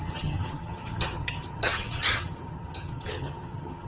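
A plastic bread-marking stamp being unpacked by hand: a string of sharp, irregular plastic clicks and crackles.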